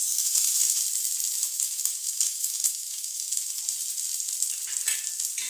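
Chopped onion dropped into hot oil in a kadhai, starting abruptly and sizzling steadily with many small crackles as it fries. A wooden spatula stirs it near the end.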